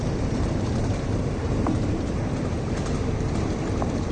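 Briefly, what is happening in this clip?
Quarry gantry crane running with a stone block slung from its hoist: a steady mechanical running noise with a faint steady hum.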